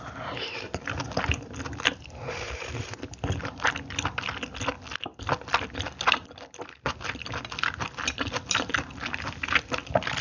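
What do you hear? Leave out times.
Close-miked chewing of steamed scallop dipped in fresh cream: a steady run of small, dense mouth clicks.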